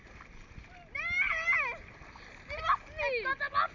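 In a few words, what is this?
children shouting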